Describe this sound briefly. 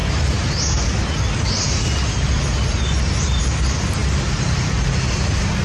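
Outdoor ambience.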